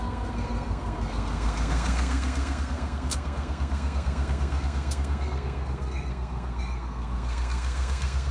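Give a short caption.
Chessie System–painted B&O diesel locomotive 3802 passing close by.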